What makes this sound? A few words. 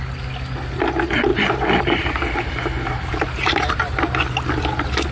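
water splashing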